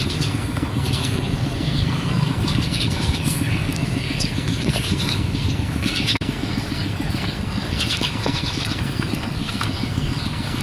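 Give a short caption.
Dry flour crunching and rustling on a metal tray as pork ribs are pressed and rolled in it by hand, a soft crackle with small scattered clicks over a steady low hum.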